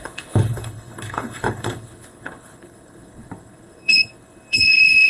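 Inductive short locator's buzzer beeping: a short high beep about four seconds in, then a longer steady beep of the same pitch near the end, the tone it gives when its probe picks up the current in the shorted track. Before it, light knocks and clicks as the circuit board is handled on the bench.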